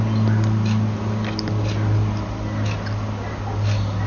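Steady low electrical hum with a few faint, light clicks scattered through it.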